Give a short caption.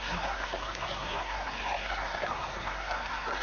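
Shallow creek water running and trickling steadily.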